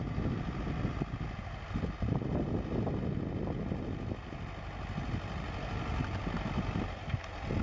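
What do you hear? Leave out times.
David Brown 990 Selectamatic tractor's four-cylinder diesel engine working under load while ploughing.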